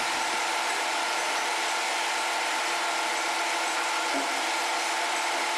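Steady mechanical hum of forging machinery running idle, with a few faint steady tones and no blows.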